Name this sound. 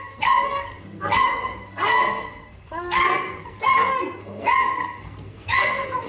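puppy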